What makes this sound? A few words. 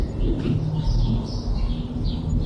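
bird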